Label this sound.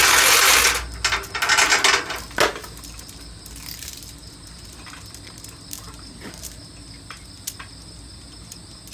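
chain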